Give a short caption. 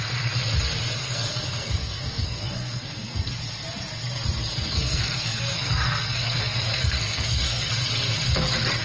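Water running steadily from a tap into a sink, with scattered small clicks and knocks throughout.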